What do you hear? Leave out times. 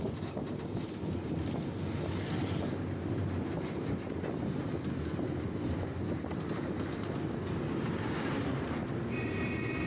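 Steady wind and road noise of a moving vehicle heard from on board.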